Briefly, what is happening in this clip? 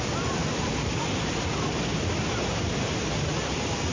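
Steady wash of small waves breaking on a sandy beach, with the faint chatter and calls of many people bathing in the shallows.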